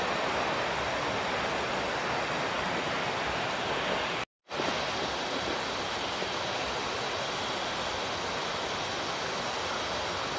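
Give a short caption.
Steady rushing of a waterfall pouring into a rocky stream.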